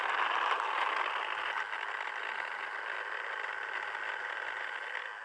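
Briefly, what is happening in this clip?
Model Class 57 locomotive running slowly along the track as it moves up to couple to the DVT.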